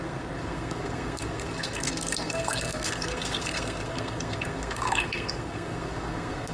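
Milk poured from a glass measuring jug into an empty nonstick saucepan: faint splashing and dripping, in a longer spell about one and a half to two and a half seconds in and a shorter one about four and a half seconds in.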